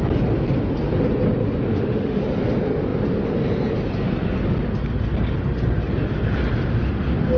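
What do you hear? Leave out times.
Four-unit diesel locomotive lash-up pulling a long double-stack intermodal train slowly past, engines running under power and car wheels clacking over the rail joints.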